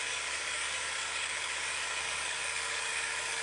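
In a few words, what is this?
tractor engine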